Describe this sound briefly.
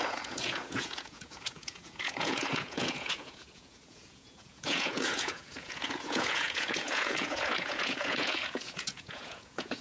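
Hard plastic dog treat maze being nosed and shoved across concrete paving slabs by a Labrador: irregular clattering knocks and scraping of the plastic on the stone, in bursts.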